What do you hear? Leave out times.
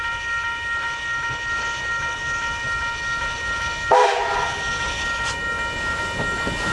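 Steam train under way behind NZR Ab-class locomotive Ab608, running with an even rhythmic beat.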